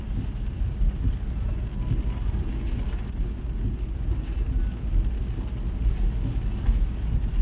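A car driving in heavy rain: a steady low rumble of engine and tyres on the road under an even hiss of rain on the car.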